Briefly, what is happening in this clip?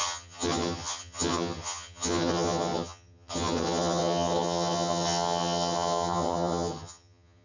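Old two-stroke chainsaw powerhead being pull-started.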